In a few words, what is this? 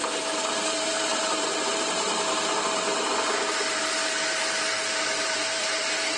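drill press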